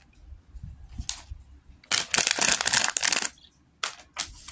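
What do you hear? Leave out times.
A LEGO minifigure blind bag being torn open and its packaging crinkled by hand, in several separate bursts of rustling with short pauses between.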